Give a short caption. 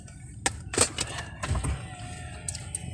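Low, steady rumble of a pickup truck's engine and tyres heard from inside the cab on a muddy dirt track.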